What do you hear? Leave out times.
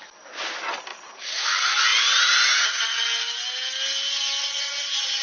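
Dremel rotary tool with a cutoff wheel grinding a slot across the head of a Torx screw.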